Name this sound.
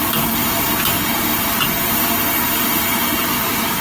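ladle and wok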